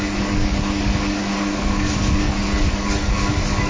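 Portable projector running while it plays a film: a steady hum with a low drone and a few faint hissy swells near the middle and end, from its cooling fan and its built-in speaker playing a space-scene soundtrack.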